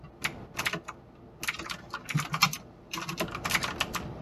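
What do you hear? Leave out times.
Fast typing on an EagleTec KG010 mechanical keyboard with clicky Outemu Blue switches (Cherry MX Blue clones): a sharp click with each keystroke, coming in quick runs broken by short pauses.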